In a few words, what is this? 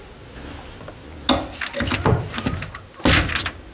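hammer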